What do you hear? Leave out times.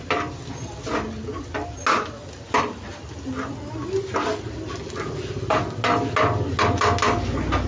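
Metal spatula scraping and tapping on an iron tawa griddle as chopped onions and green chillies are stir-fried, over a soft sizzle.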